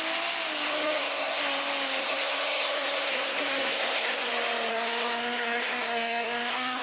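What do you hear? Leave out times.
Diesel pulling tractor's engine running flat out under load while dragging a weight-transfer sled, its note sagging and recovering slightly over a loud high-pitched hiss.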